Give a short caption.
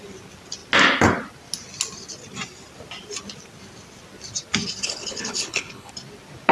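Small handling sounds of plastic nail-tip display sticks being moved and set down on a desk.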